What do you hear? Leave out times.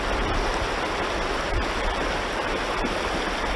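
Kings River current rushing over its bed, a steady even hiss of flowing water.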